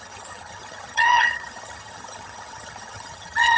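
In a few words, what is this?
bird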